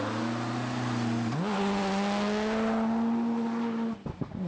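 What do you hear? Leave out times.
Rally car engine driven hard through the gears, its pitch climbing with each gear and dropping at every shift, over and over.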